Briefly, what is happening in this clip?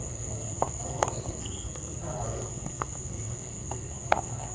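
A rabbit crunching dry pellet feed from a ceramic bowl: irregular short, sharp crunches.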